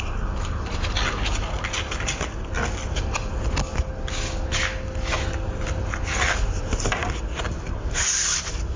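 Irregular scraping and rubbing handling sounds, made of many short scratchy strokes, over a steady low hum.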